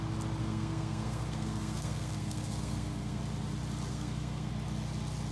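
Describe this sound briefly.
Electric walk-behind lawn mower running steadily with an even motor hum as it is pushed through long grass.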